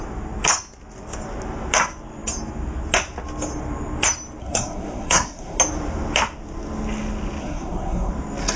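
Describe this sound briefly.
Machete blade chopping into a coconut's fibrous husk on a wooden board.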